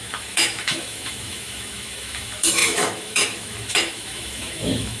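Sliced onions sizzling in hot oil in a kadhai as they fry toward golden. A metal spatula scrapes and clicks against the pan several times as they are stirred.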